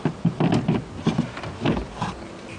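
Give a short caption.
Plastic glovebox of a 2007 Toyota RAV4 knocking and clicking irregularly as it is worked back into its slots in the dashboard.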